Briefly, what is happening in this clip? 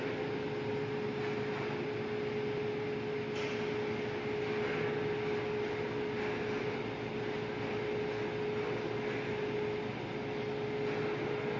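Toshiba TMD 13 CNC vertical boring mill running, a steady machine hum with one held tone.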